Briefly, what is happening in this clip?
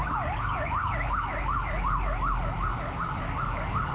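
A fast up-and-down warbling siren from a military police escort sounds over steady road traffic.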